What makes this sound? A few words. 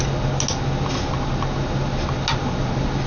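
mouse click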